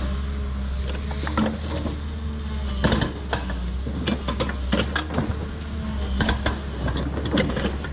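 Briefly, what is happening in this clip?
New Holland tracked excavator's diesel engine running steadily under load, with whines that rise and fall as the hydraulics move the boom and bucket. Irregular cracks and knocks come as the bucket digs and tears through soil, stumps and roots.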